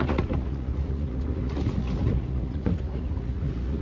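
Fishing boat's engine running steadily at low revs, with wind buffeting the microphone and a few sharp knocks on deck.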